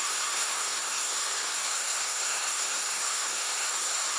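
Compressed air at about 3.8 litres a minute jetting through a 1.6 mm nozzle into a venturi tube and onto a small fan blade: a steady, high hiss.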